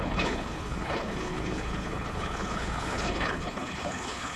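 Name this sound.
engine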